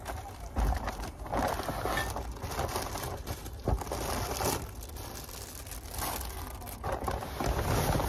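Irregular rustling and crinkling handling noise with scattered sharp knocks and clicks.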